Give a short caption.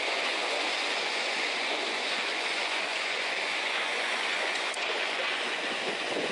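Steady hiss of sea water splashing and lapping.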